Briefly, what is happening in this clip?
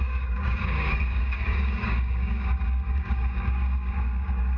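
Dirt-track hobby race truck's engine running under way, heard from inside the cab with a heavy, constant low rumble.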